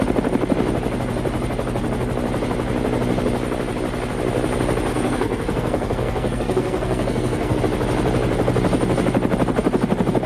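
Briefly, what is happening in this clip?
Helicopter in flight.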